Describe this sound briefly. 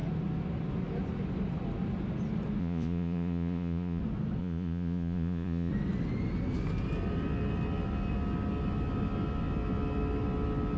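Airbus A319 jet engines heard inside the cabin over the wing, first running at low power with a steady hum.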